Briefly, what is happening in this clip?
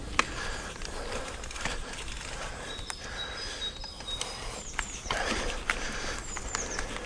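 Mountain bike ridden along a dirt forest trail: tyre noise on the dirt with the frame and chain rattling, and birds chirping now and then.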